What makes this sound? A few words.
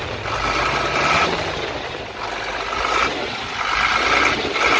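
diesel engine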